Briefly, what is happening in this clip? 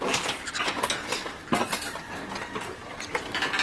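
Irregular metallic clicks and clinks of steel rebar and tie wire being handled as stirrups are tied onto a column reinforcement cage.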